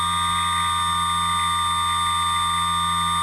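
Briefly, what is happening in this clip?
Steady, high-pitched whine of the electric motor on the radio-controlled aircraft carrying the camera, held at an even throttle, with a low hum underneath.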